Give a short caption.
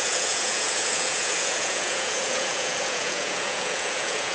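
HO scale model passenger train with dome cars running along the track, a steady mechanical whir from its wheels and drive.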